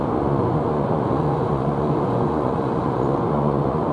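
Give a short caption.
Steady machinery drone with a constant hum running through it.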